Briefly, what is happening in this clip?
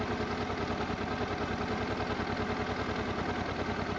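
A steady machine-like drone with a fast, even pulse, unchanging in level.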